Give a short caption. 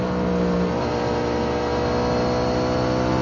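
Yamaha MT-10's crossplane inline-four engine running at highway speed, with steady wind and road noise.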